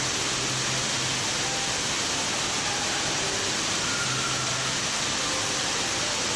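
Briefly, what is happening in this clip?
Steady, even rushing noise of falling water.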